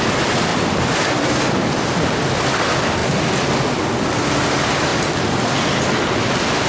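Long fabric train of a gown dragging across the floor, a steady swishing rush with a few soft swells.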